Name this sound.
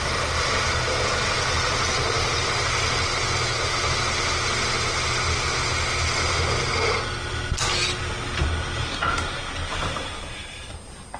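milling machine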